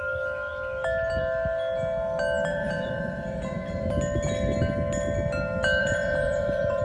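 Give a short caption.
Wind chimes ringing: many sustained, overlapping tones struck at irregular moments and fading slowly, over a low, gusty rumble.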